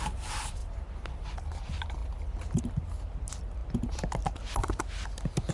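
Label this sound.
computer keyboard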